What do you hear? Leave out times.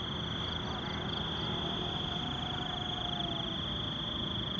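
Night insects trilling in a steady high-pitched drone with short breaks, over a faint wavering tone that comes and goes.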